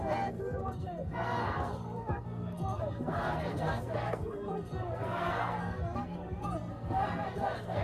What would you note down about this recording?
Crowds chants 'Climate Justice' 'Power to the people' while arrests of the demonstrators sitting down to block the bridge take place. People are cheered and clapped as they are taken to the nearby police vans.